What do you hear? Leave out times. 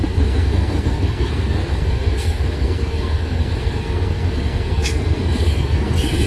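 Norfolk Southern coal train's hopper cars rolling steadily past: a continuous heavy rumble of wheels on rail, broken by scattered sharp clicks and clanks.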